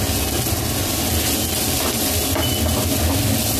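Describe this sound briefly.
Amla (Indian gooseberries) frying in a pan with a steady sizzle, stirred with a spatula, with a few sharp clinks of the spatula against the pan.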